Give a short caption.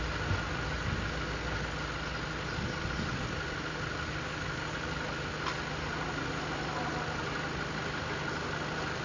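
Car engines idling steadily.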